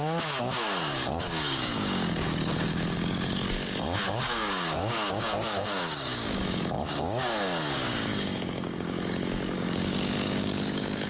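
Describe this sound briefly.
Stihl two-stroke chainsaw idling and revved in short bursts over and over, each rev rising and falling quickly back to idle, as it trims the crown of a coconut palm. The bursts come in clusters, with stretches of plain idle between them.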